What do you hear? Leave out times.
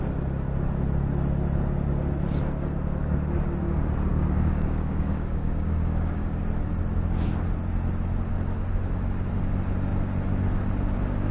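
TVS Ronin 225's single-cylinder engine running steadily at cruising speed on the highway, heard from the rider's seat with wind rushing over the microphone.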